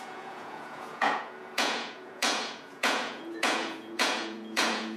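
Hammer blows on steel at the front steering knuckle of a 1999 Jeep Cherokee during a front suspension rebuild: eight sharp metallic strikes, each ringing briefly, at an even pace of about one every 0.6 s, starting about a second in.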